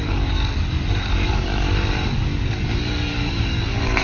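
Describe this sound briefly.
Small motorcycle running under way, recorded from the rider's position with heavy wind rush on the microphone; the engine note rises and falls as the rider speeds up and slows.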